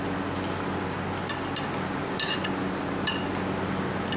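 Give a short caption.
Metal spoons clinking against ceramic plates and bowls, about a dozen sharp, ringing clinks at irregular intervals, over a steady low hum.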